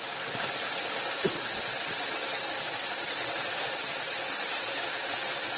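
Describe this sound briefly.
Small waterfall splashing into a rock pool.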